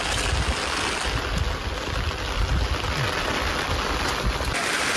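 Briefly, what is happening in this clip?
Steady rain with water running on wet stone, heard as an even hiss, with low irregular rumbles underneath.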